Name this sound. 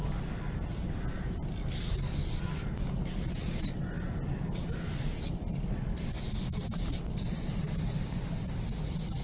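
spray can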